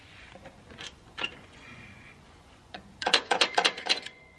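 Hand ratchet wrench clicking as a bolt on an ATV engine is turned: a few single clicks, then a quick run of about ten clicks about three seconds in.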